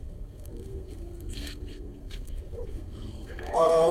Unnamed Road, Louth, UK - grey seals soundscape ...
grey seal soundscape ... mainly females and pups ... parabolic ... starts with a small group then focus on a large pup virtually under my feet who has a sneeze and a snort ... or two ... bird calls ... skylark ... crow ...